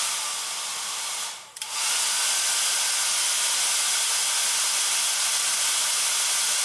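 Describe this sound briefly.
Small clicks and scrapes of a screwdriver poked through a Philips hair dryer's front grille.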